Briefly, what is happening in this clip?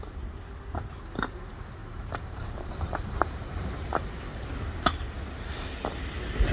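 Concrete paving blocks clacking against one another in irregular sharp knocks as they are set into place by hand, over a steady low rumble.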